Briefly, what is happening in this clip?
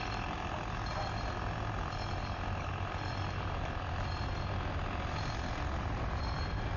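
Diesel locomotive approaching along the track.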